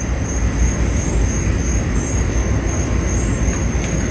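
Crickets chirping in a steady, high, continuous trill over a low background hum, with a couple of faint ticks near the end.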